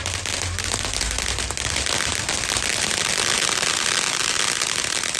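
Ground fireworks crackling: a rapid, irregular stream of sharp little pops that thickens into a dense, continuous crackle about halfway through, then thins again near the end.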